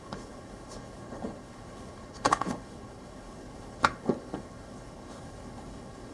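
Two brief clusters of light clicks and taps, the first about two seconds in and a sharper one about three and a half seconds in, over quiet room tone.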